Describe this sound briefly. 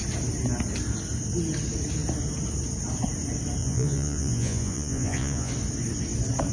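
Crickets trilling steadily in a high-pitched night chorus, over a low rumble and a few faint clicks.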